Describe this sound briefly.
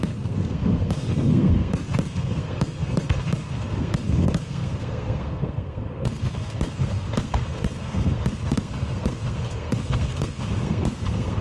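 Daytime fireworks: a dense, unbroken barrage of aerial shells bursting in the sky, many sharp bangs in quick succession over a continuous low rumble of overlapping reports.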